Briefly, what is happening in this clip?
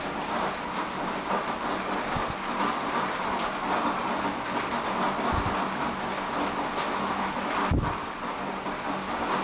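Heavy rain falling steadily as a dense, even hiss, with a few brief low thumps scattered through it.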